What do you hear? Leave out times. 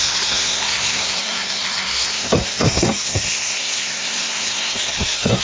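CNC plasma cutting torch hissing loudly as it cuts through thin steel sheet.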